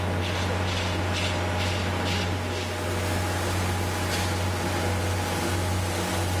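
C11-class steam tank locomotive (No. 325) pulling slowly into a station. It gives a steady low hum and a hiss of steam, with soft regular beats about twice a second that die away about two and a half seconds in.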